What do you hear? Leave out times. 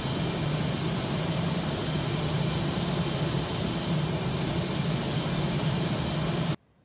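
Navy F/A-18 Hornet jet engine running on the ground: a steady high turbine whine over a low rumble.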